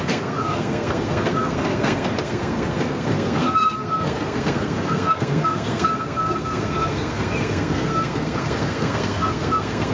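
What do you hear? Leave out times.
Silver Speed miniature diesel train running along its track: a steady rumble of engine and wheels with scattered clicks from the rails and a thin high squeal that comes and goes.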